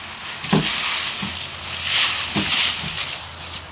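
Dry fallen leaves crunching and rustling as children move through a raked leaf pile, with a brief louder thump a little under a second in.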